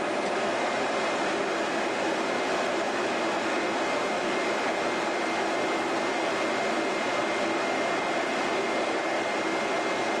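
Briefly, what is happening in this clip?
DB electric locomotive running steadily at close range.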